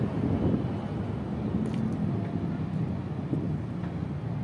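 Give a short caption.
Steady wind rush on the microphone with road and traffic noise from a vehicle in motion on a city street.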